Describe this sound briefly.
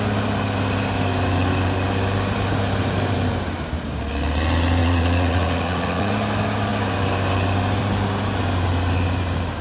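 Diesel engine of a Caterpillar D6R XL crawler bulldozer running loud and steady.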